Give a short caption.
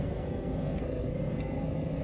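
Motorcycle engine running steadily under way.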